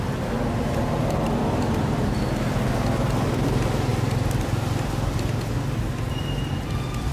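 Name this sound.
ambient noise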